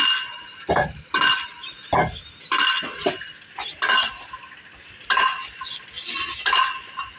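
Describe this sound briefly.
Steel mason's trowel tapping and striking fired clay bricks as they are laid in mortar.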